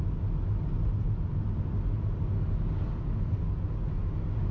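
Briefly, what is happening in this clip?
A vehicle engine running steadily under way, a low even drone.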